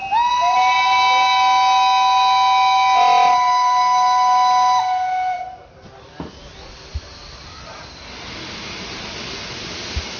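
A train's whistle sounds two notes together, loud and steady for about five seconds, then cuts off. A softer steady hiss follows.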